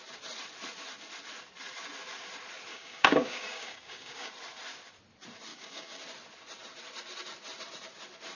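Thin plastic bags crinkling and rustling as hands press and smooth a slab of sticky nougat flat between them, with one sharp knock about three seconds in.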